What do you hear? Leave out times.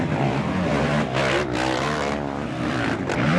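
Race ATV engines revving hard and easing off in rising and falling sweeps as quads pass one after another. The sound shifts abruptly a few times between shots.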